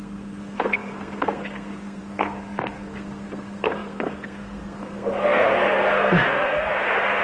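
Tennis rally: about eight sharp pops of racket strokes and ball bounces over some three and a half seconds, then crowd applause and cheering from about five and a half seconds in, greeting the crosscourt forehand passing shot that wins the point, over a steady low hum.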